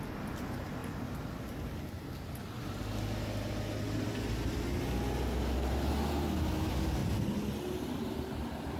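A motor vehicle's engine drawing near and passing close by over street noise. It grows louder to a peak about seven and a half seconds in, then fades with a slight drop in pitch.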